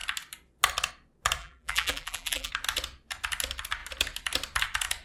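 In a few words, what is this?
mechanical keyboard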